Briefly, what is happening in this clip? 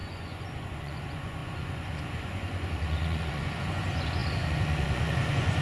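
Class 68 diesel-electric locomotive, with its V16 diesel engine, approaching under power: a low engine drone that grows steadily louder as it nears.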